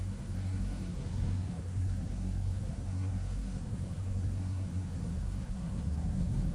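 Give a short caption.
Low, steady engine rumble with an uneven pulse, typical of a motorboat's engine heard from on board.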